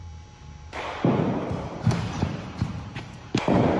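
Baseball fielding practice on indoor turf: a series of about six sharp knocks and thumps of the ball bouncing and being fielded, starting about a second in, over a steady low hum.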